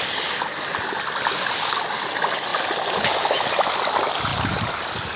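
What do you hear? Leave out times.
Running, trickling water, steady throughout.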